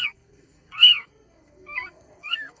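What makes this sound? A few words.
kitten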